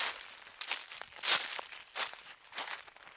Sound effects > Human sounds and actions
Footsteps through Leaves, Slow to Fast
Footsteps through leaves from a slow walk to a fast pace. Recorded with a ZOOM H6 and a Sennheiser MKE 600 Shotgun Microphone. Go Create!!!
crunchy, footsteps, leaves, nature, steps, walking, woods